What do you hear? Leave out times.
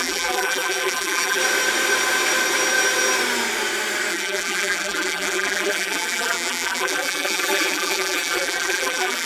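Vitamix blender motor running, blending a thin mix of coconut milk and vanilla shake powder.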